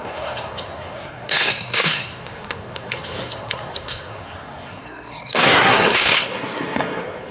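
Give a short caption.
A 12-gauge Mossberg 500 pump-action shotgun firing #8 birdshot.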